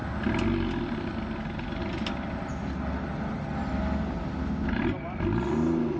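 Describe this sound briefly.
Diesel engines of a Cat 320 excavator and a dump truck running, with repeated knocks and thuds as the excavator's bucket drops soil into the truck bed.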